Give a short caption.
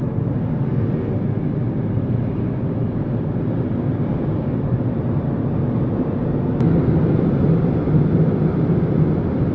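U-2S turbofan jet engine spooling up for takeoff.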